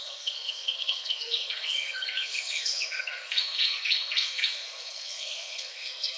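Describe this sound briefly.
Several songbirds singing at once: a dense chorus of quick chirps, rapid trills and short whistles that overlap without a break.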